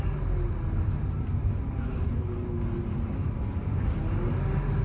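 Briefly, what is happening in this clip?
Scania K280UB city bus heard from inside while under way: its Scania DC09 five-cylinder diesel runs steadily through the ZF Ecolife automatic. The engine's pitch rises and falls several times as the bus speeds up and slows.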